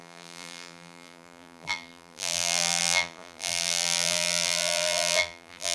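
A small programmable bee robot's electric motors whirring as it moves across the floor, in two runs of about one and two seconds with a brief stop between them, each ending with a short click.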